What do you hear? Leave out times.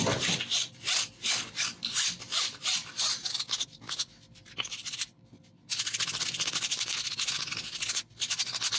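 Small bristle brush scrubbing a laptop motherboard, dusty and wet with thinner, in quick back-and-forth strokes.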